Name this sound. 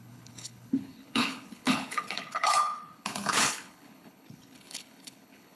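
dishes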